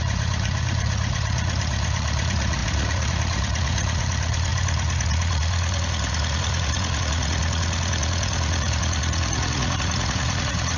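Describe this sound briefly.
Grumman Cheetah's four-cylinder Lycoming O-320 piston engine, running uncowled, starting up: a brief uneven cranking and catch.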